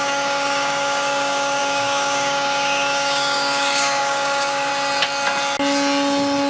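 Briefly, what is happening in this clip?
An electric power tool running steadily with a constant whine over a hiss, its tone shifting a few times as the load changes, with a few light knocks.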